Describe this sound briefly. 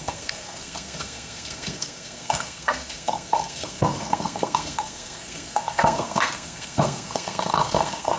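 Sharp pops of acetylene and chlorine gas bubbles reacting in flashes under the water of a tall graduated cylinder, over a steady bubbling hiss.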